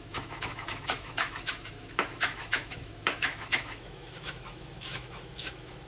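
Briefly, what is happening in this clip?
Kitchen knife cutting a green onion against a wooden cutting board.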